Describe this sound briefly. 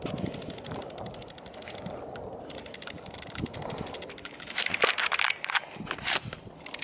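Footsteps and rustling of a hiker walking along a dirt trail through dry grass, made of irregular crackles and clicks.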